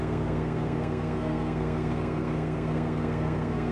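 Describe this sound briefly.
Frick circular sawmill running steadily at speed, its engine and belt drive turning the big blade free between cuts, with no change in load.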